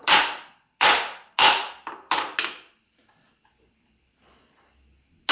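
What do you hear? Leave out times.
Brass hammer tapping a steel workpiece in a milling machine vise, seating it back down onto the parallels to counter the jaw lift from clamping. One light tap.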